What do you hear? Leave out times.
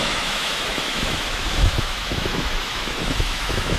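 Wind buffeting the microphone.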